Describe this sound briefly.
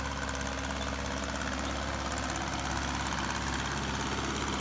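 Ford 971 tractor's four-cylinder diesel engine running steadily under load while pulling a three-bottom plow.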